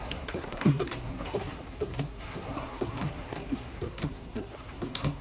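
3D-printed pendulum clocks ticking, their escapements giving several short ticks a second. There is one louder knock about half a second in.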